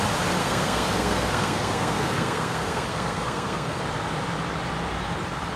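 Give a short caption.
Steady motor-vehicle noise at a closed level crossing, slowly fading.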